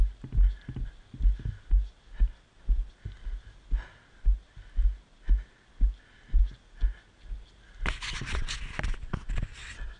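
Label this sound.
footsteps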